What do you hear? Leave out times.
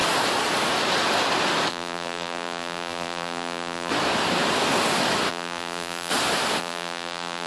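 Storm surf on the Mediterranean breaking against a harbour breakwater, mixed with strong wind: a steady rush of noise with no distinct single crashes.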